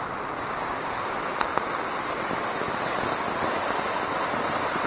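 Heavy rain pouring down with runoff water rushing over a flooded street, a steady hiss. One sharp click about one and a half seconds in.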